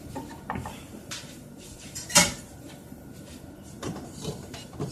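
Kitchen handling noises: a few light knocks and clicks as items on the stovetop are moved, with one sharper knock about two and a half seconds in.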